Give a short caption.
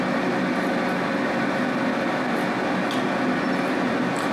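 Countertop air fryer running, its fan giving a steady, even hum.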